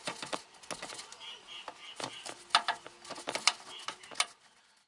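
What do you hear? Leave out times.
A stiff paintbrush scrubbing kerosene over a grimy metal gearbox casing: irregular scratchy strokes and small clicks of the brush against the metal.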